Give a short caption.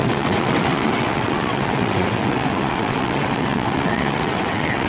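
Small waves breaking and washing up a sandy beach, a steady rushing of surf and foam.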